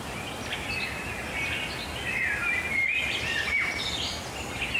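Small songbirds chirping and whistling, a scatter of short calls and trills that is busiest in the middle, over a faint background hiss.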